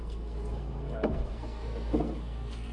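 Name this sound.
boat engine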